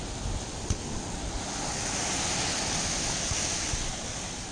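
Surf and wind on a beach: a steady rushing noise, rough waters, with a sharp click about a second in and another near the end.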